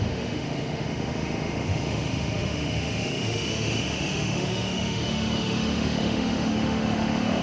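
Steady motor vehicle engine noise, with a low drone that grows stronger through the second half, as if the vehicle is drawing nearer; a brief knock sounds just after the start.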